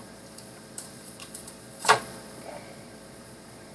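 A few small handling clicks and taps, then one sharper click about two seconds in, as the fan capacitor's wire leads are pulled out of the outlet after charging.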